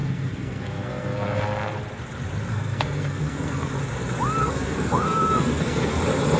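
Engine of a 4x4 off-road vehicle running steadily as it wades through a shallow river, a low drone that grows louder from about halfway through. Two short whistle-like tones come near the end.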